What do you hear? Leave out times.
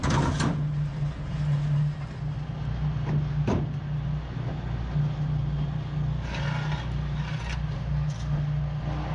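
A motor vehicle's engine running steadily with a low hum.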